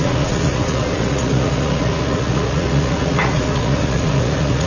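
Steady low hum and hiss of a fan motor running, with one faint click about three and a half seconds in.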